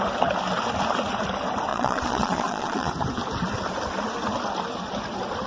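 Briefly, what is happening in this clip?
Shallow, sandy stream water running and rippling over rocks and a small drop, with splashing from feet wading through it.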